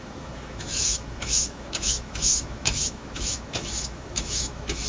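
Soft scratchy rubbing strokes, about two a second, after a single click at the start.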